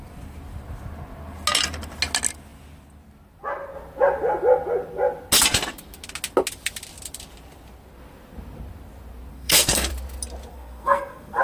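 Airsoft gun shots, each a sharp crack as the BB strikes a wooden spatula: one about five and a half seconds in with a 0.43 g BB and one about four seconds later with a 0.90 g steel BB. A dog barks in between the shots and again near the end, and a few short clicks come about one and a half seconds in.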